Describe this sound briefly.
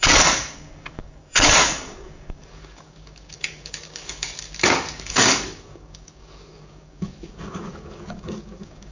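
ICS MARS PDW9 airsoft electric gun firing single shots on semi-auto.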